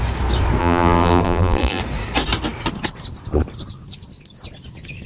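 Rustling handling noise with two sharp clicks a little before two seconds in, then a few lighter clicks and faint bird chirps in the background.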